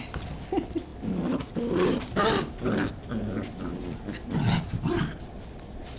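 Small dachshund growling in short, irregular bursts as it digs and burrows into blankets, with the rustle of the fabric between growls.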